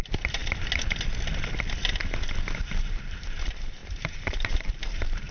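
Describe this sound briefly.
Mountain bike descending a dirt forest trail at speed: a steady low wind rumble on the camera's microphone over tyre noise on dirt, with frequent clicks and knocks as the bike rattles over bumps.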